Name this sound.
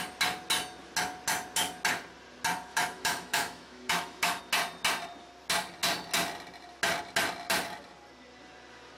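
hammer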